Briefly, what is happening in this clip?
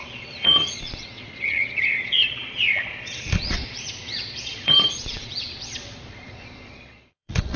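Small birds chirping and twittering busily throughout.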